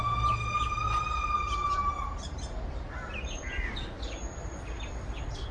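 A passing train's wheels squealing in one long, high, slightly wavering note over a low rumble, ending about two seconds in. After it, birds chirp in short calls.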